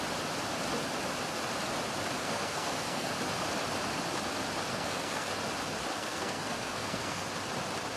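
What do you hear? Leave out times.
Steady rush of churning water, thick with the splashing of hundreds of leaping Asian carp around a boat.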